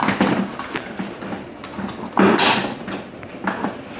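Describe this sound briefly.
Irregular clatter and knocks of hard plastic parts being handled: the plastic wheels of a battery-powered ride-on toy car picked up and fitted onto its metal axle.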